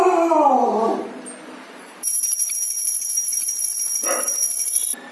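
A long wailing cry that falls in pitch, then a puja hand bell rung rapidly for about three seconds.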